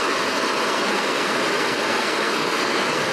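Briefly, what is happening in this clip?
Handheld corded electric drill running steadily: an even, hissing whir with a faint constant whine.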